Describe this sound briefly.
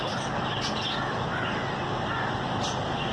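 Birds calling outdoors.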